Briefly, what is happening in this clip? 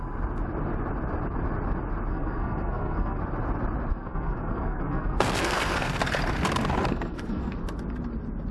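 Steady car-cabin road noise.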